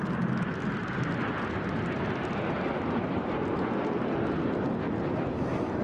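Jet noise from the Red Arrows' BAE Hawk T1 trainers as the formation breaks apart overhead: a steady broad rush of several turbofan engines that swells at the start and holds.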